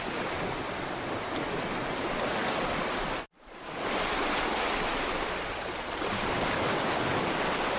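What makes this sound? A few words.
rain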